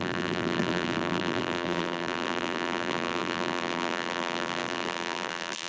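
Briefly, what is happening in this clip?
CN diesel-hauled freight train passing close by.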